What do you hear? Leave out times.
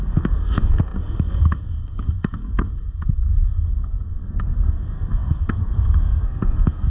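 Wind buffeting the microphone of a snowboarder's camera as the snowboard slides down a groomed slope, its base and edges scraping over the snow with frequent sharp clicks and chatter.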